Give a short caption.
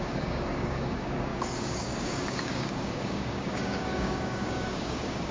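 Computerised flat quilting machine running: a steady mechanical noise from the sewing head and gantry drive.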